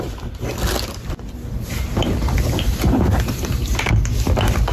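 Rustling and irregular sharp clicks as an EFI throttle body's wiring harness and its plastic connectors are handled and pulled out, growing louder after about a second.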